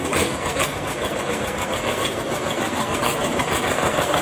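Tractor engine running steadily with a fast, even chugging.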